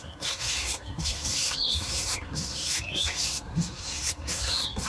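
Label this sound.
paintbrush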